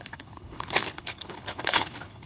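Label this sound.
card pack wrapper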